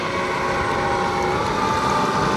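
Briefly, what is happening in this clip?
Radio-controlled model twin jet taxiing, its engines giving a steady whine made of several tones.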